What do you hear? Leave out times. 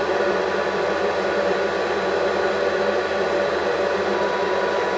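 Steady mechanical whirring hum with hiss, unchanging throughout.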